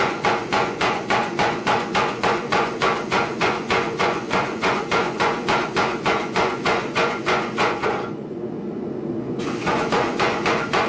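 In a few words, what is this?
power hammer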